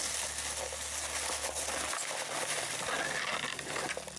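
Hands rummaging through foam packing peanuts in a cardboard box: a steady rustling with many small clicks and crackles.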